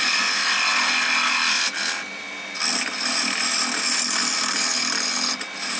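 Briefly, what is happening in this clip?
A turning tool cutting a spinning curly maple bowl blank on a wood lathe.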